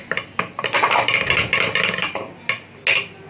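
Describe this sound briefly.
Spoon stirring a liquid mixture in a small glass bowl, clicking and scraping against the glass in quick irregular taps.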